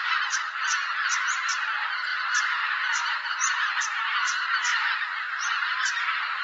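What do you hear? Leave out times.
A large flock of greater white-fronted geese calling together as they come in to roost.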